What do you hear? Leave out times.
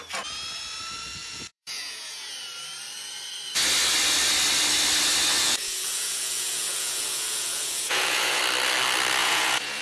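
A run of cordless power tool clips cut together: a cordless drill running a hole saw through wood, and cordless impact drivers driving long screws into timber. The clips change abruptly, with motor whines rising in pitch and loud stretches of impact hammering.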